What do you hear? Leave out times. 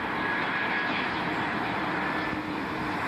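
Jet engines of an Airbus A320 airliner on approach to land: a steady rushing drone with a low steady tone, swelling and easing off several times.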